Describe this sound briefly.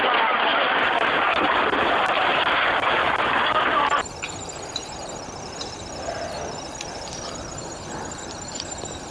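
Tsunami floodwater rushing through a town, a loud steady noise of churning water with crackling and crashing debris.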